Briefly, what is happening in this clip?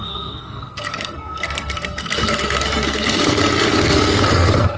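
Electric sewing machine stitching a seam.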